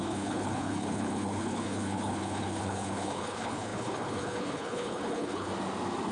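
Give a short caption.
Class 153 diesel multiple unit's underfloor Cummins diesel engine ticking over at the platform.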